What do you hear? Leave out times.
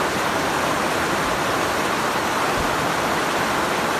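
Shallow river running steadily, an even wash of flowing water with no breaks.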